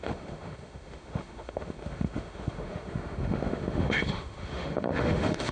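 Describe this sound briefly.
Handling noise from a body-worn camera as the angler moves.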